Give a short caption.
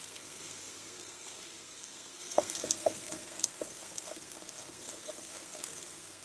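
Onions frying in coconut fat in a wok, a faint steady sizzle.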